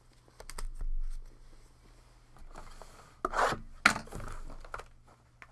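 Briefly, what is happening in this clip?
Shiny foil trading-card pack wrappers being torn open and crinkled by hand, in irregular bursts of crackling, with cards being handled.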